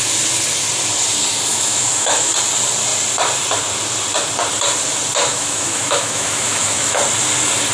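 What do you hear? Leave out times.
Diced red onion sizzling steadily in hot oil in a metal pan.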